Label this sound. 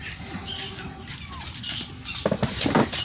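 knocking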